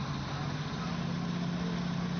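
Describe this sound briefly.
Class 156 Super Sprinter's underfloor Cummins diesel engine working under power as the train gathers speed, heard from inside the carriage with wheel and rail noise.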